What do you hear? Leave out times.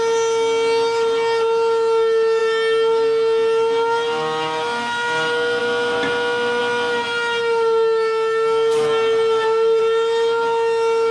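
Steady machine noise with a low hum and a few clicks.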